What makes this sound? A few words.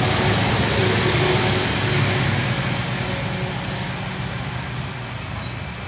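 road traffic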